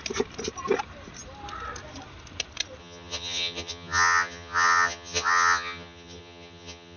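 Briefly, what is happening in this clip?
Crow cawing outdoors.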